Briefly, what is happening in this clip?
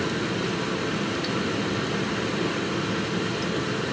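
Steady rushing noise of a blower running evenly, with a few faint clicks on top.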